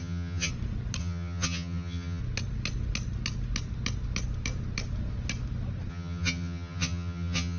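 Hammer driving a metal peg into the ground: steady strikes about two or three a second, each with a short metallic ring.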